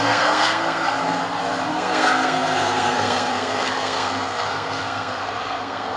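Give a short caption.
Two stock-class drag racing cars launching side by side and accelerating hard down the strip.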